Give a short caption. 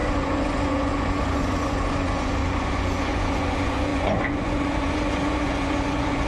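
Diesel engine of a JCB JS205 LC tracked excavator running steadily under working load, with a constant hum.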